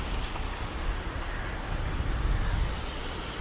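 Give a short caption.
Steady outdoor noise of wind buffeting the microphone, a heavy uneven low rumble, over the rush of river water spilling across a weir.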